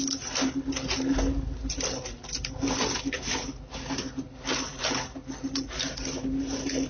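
Aluminium foil crinkling and crackling in short irregular bursts as it is unwrapped by hand, over a faint steady hum.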